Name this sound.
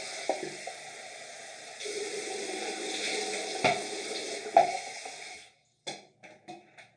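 water tap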